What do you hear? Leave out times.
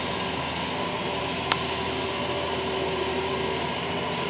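Excavator's diesel engine and hydraulics running steadily, heard from inside the cab.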